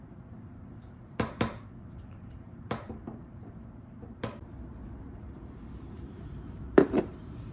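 Metal spoon clinking against a ceramic bowl and a tin can while scooping out wet cat food: a few separate sharp taps, some in close pairs, the loudest pair near the end.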